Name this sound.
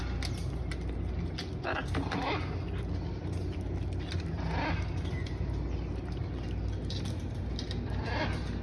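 macaw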